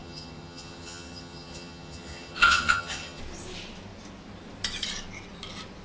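Steel spoon clinking against a steel bowl and dishes, with light ticks and scrapes. There is a sharp clink with a short ring a little under three seconds in, and a cluster of clinks about five seconds in.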